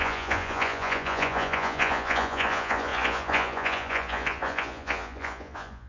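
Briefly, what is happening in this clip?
Audience applauding: dense clapping that starts right after the final piano chord.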